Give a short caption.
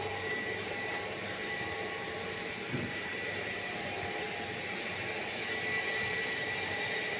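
A steady whirring hum, with faint high tones that come and go over it.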